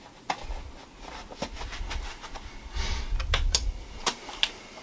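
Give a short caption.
Scattered light clicks and knocks, with intermittent low thuds, from handling a glass measuring cup of melted soft plastic and a clamped aluminum mold on a desk.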